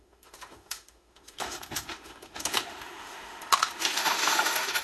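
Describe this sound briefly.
9mm bullets clinking and rattling against each other as a hand scoops them from a plastic bin beside a progressive reloading press.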